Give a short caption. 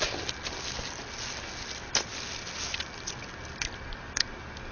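Close-miked eating of steamed swimming crab: wet mouth sounds as meat is bitten and sucked from the shell, broken by irregular sharp clicks.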